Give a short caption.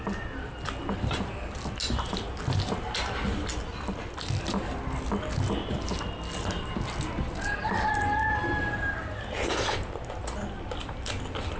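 Close-miked eating by hand: chewing, wet mouth clicks and fingers mixing rice and mutton curry on a brass plate.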